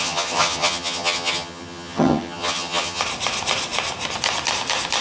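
Folded paper of an origami flapping bird rustling and clicking as its wings are flapped, a rapid run of light paper clicks. The clicks pause briefly about one and a half seconds in, and there is a soft thump about halfway.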